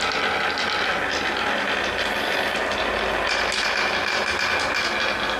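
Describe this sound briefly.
A row of small green balls rolling and rattling down a wooden zigzag slope marble run, knocking against the groove walls and each other.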